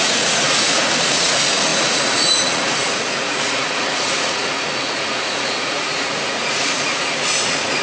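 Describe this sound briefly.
Freight cars of a CSX manifest train, mostly loaded tank cars, rolling across a steel bridge: a steady rumble and rattle of wheels on rail.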